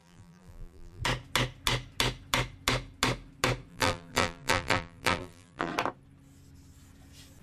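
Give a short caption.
Hammer strikes on wood: a few scattered knocks.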